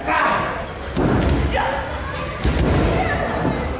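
Two heavy thuds on a lucha libre ring's floor about a second and a half apart, from wrestlers' bodies hitting the mat, with spectators shouting.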